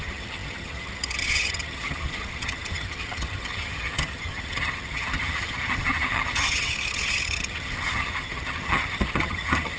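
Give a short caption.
Walker Bay 10 sailing dinghy moving slowly under sail: water lapping and trickling along the hull in short splashy bursts, over a steady low rumble.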